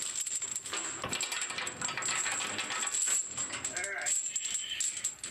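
Galvanized anchor chain rattling and clinking continuously, link over link, as it is fed by hand down into a chain locker and piles up on itself.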